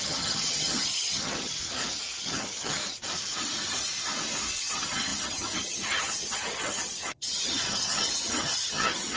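Steady hiss of air blowing from a heat gun's nozzle, with a brief break about seven and a half seconds in.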